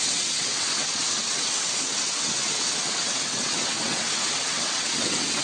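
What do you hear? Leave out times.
Steam hissing loudly and steadily in the cab of a steam switcher locomotive.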